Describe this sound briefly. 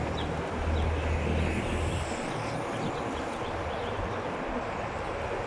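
City traffic and road noise heard while riding an electric scooter along an avenue.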